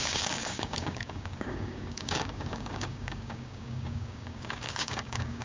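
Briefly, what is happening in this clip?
Thin transparent nail-art transfer foil sheets crinkling as they are handled and unfolded, in irregular bursts of crackling.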